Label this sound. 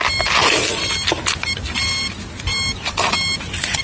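continuity tester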